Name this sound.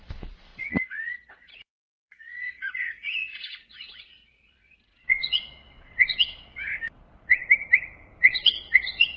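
bird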